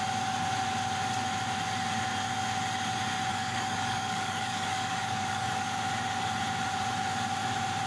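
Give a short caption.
Bao Yuan Tong CNC laser cutting machine running through a cut: a steady mechanical hum with a constant high whine.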